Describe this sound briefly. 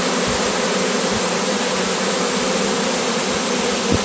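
A swarm of honeybees buzzing in a steady, dense hum as they fly around and settle onto an open hive box, with a few faint knocks underneath.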